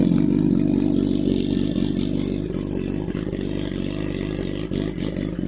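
BMW S1000 RR's inline-four running at a steady idle on a cold start, through an Akrapovič slip-on exhaust.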